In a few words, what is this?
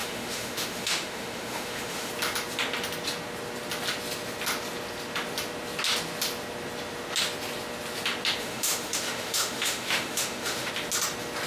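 rocker arm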